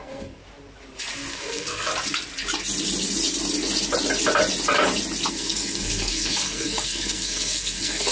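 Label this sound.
water tap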